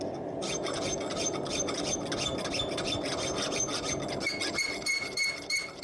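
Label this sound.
file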